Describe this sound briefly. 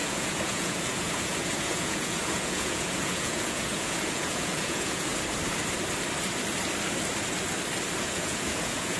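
Steady, even rushing sound of water, used as a masking track under hidden subliminal affirmations.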